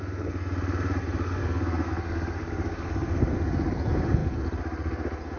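Honda XRE motorcycle's single-cylinder engine running steadily at low speed, heard from the saddle, with a couple of light knocks about three and four seconds in.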